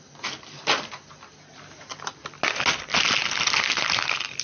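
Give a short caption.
Crinkling and rustling of something being handled close to the microphone. A few separate clicks come first.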